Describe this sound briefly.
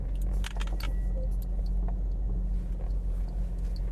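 Jeep Cherokee XJ's 4.0-litre straight-six engine running with a steady low rumble as the Jeep backs out, a few light clicks and rattles over it.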